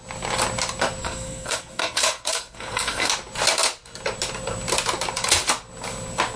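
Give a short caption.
Nerf Zombie Longstrike spring-powered dart blaster being primed and fired over and over.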